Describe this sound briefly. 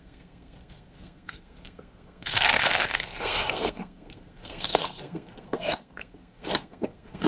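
Close-up crunching of a whole raw white onion being eaten.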